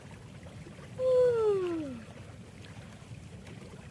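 Hot tub jets churning the water with a steady bubbling rush. About a second in, a loud pitched sound slides down in pitch for about a second over it.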